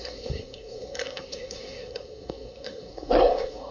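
Hot oil in an empty frying pan on a gas stove, faintly sizzling with a steady soft hiss. A few light clicks and one sharp knock come about three and a half seconds in.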